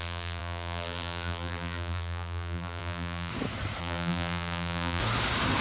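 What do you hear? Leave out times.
An off-road vehicle's engine running low under a loud, steady rushing noise.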